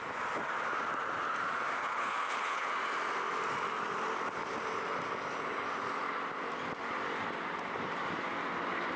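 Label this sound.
jet airliner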